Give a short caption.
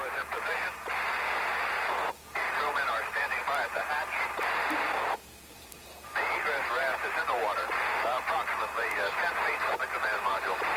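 Two-way radio transmissions: a narrow, hissy voice buried in static, keyed on and off.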